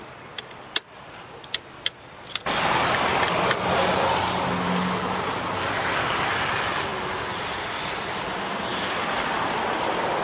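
A few sharp clicks. About two seconds in, a loud, steady rushing noise starts suddenly and keeps on.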